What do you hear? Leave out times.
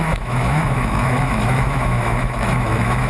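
Radio-controlled racing catamaran's motor running at speed as a steady drone whose pitch wavers a little. Water and spray rush past the hull.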